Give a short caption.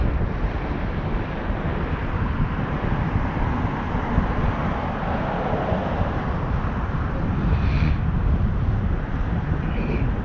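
Steady wind rushing and buffeting against the microphone of a camera riding along on a moving bicycle.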